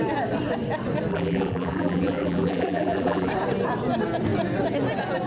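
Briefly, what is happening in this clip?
Many people talking at once in small groups: a steady babble of overlapping conversations, with no single voice standing out.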